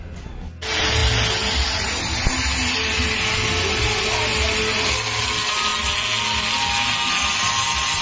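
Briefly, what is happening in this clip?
Handheld rotary tool with an abrasive grinding stone, grinding out a hole in a steel motorcycle fuel tank.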